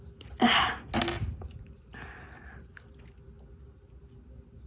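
Flush cutters snipping small plastic parts off a model kit's plastic runner: two sharp crisp snips within the first second and a half, then a soft rustle of the runner being handled.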